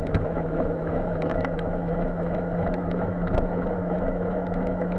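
Steady road and wind noise from riding a bicycle on a wet street, with a steady low hum throughout and scattered light ticks.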